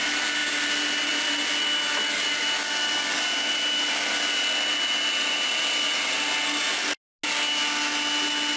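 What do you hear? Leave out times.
Eureka Quick Up cordless stick vacuum running over carpet: a steady motor whine that holds level throughout.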